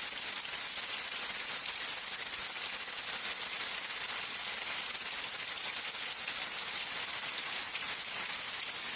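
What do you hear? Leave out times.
Steady hiss of heavy rain driven by a windstorm.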